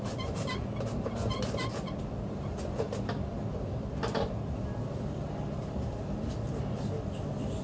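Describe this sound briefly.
Steady low machine hum in a restaurant kitchen.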